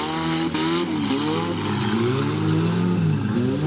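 Several car engines revving and easing off, at least two at once, their pitches overlapping and rising and falling over a steady hiss.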